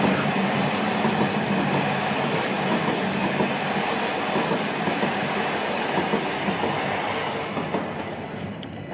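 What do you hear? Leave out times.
Rhaetian Railway passenger train, an electric locomotive hauling red coaches, running past on the metre-gauge line: a steady rumble of wheels on rail.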